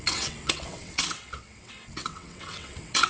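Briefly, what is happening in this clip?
Sharp, irregular clinks and taps of a metal utensil against a tin can and a ceramic bowl as canned sweetcorn is scooped into the bowl, about eight clicks in all.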